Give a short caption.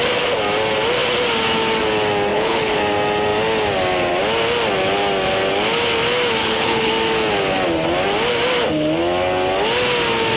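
Jet sprint boat's V8 engine heard from on board, its note rising and falling again and again as the throttle is worked through the tight turns.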